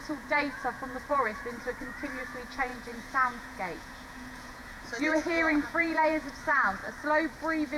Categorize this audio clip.
Soundscapes > Nature